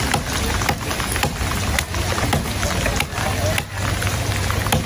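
A knife chopping through a raw fish loin into a chopping block: eight sharp, evenly spaced chops, about two a second, with a short pause near the end. A steady low hum runs underneath.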